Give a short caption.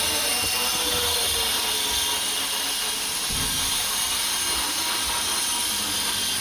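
Electric motors of small indoor RC aircraft: a low, wavering propeller buzz.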